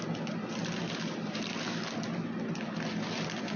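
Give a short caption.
Thin plastic packets of diamond painting drills crinkling and rustling as they are handled, a steady run of small crackles and clicks.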